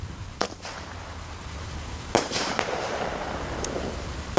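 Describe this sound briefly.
Consumer aerial fireworks going off.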